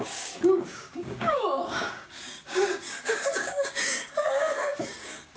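A person laughing and gasping, with wordless voice sounds.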